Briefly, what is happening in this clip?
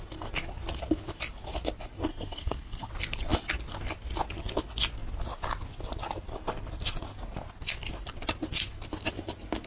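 Close-miked chewing and lip smacking of a person eating a meal by hand, with many irregular sharp wet clicks.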